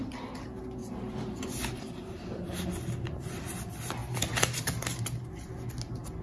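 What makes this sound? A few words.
foil wrapper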